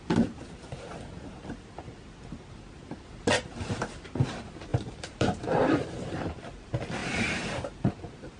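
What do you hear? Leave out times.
Box cutter slitting the packing tape along a cardboard box seam.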